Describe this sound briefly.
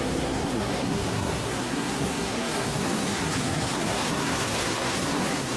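Ocean surf breaking against a rocky shore: a continuous rushing wash that swells louder several times as waves come in.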